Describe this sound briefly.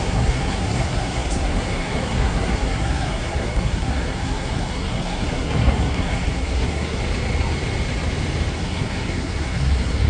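Distant city traffic: a steady low rumble with no distinct events.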